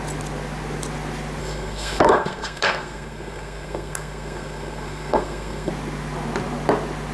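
Scattered small clicks and taps of a hobby knife working a small plastic model-kit part against a cutting mat, cleaning off gate marks. A sharp knock about two seconds in is the loudest, with a smaller one just after.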